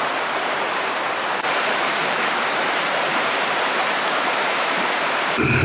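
Steady rush of the canyon's stream flowing over its rocky bed, an even hiss of water. A short louder burst comes near the end.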